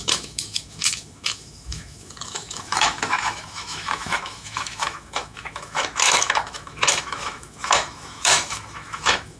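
Hard plastic toy-car body parts being handled and fitted together: an irregular run of short clicks and scrapes, the loudest about six and eight seconds in.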